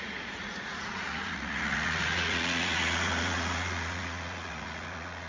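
A car passing by, its low engine hum and tyre noise swelling to a peak about three seconds in and then fading away.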